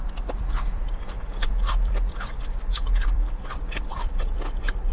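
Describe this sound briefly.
Close-up mouth sounds of eating fried chicken and coleslaw: chewing and crunching with many short, sharp wet clicks and smacks, over a steady low hum.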